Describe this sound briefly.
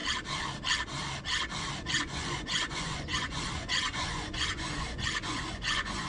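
Continuous rasping and scraping on wood in many quick strokes.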